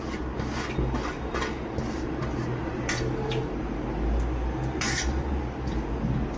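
Kitchen utensils clinking and knocking against a cooking pot: a few scattered light clicks, the loudest about five seconds in, over a steady low hum.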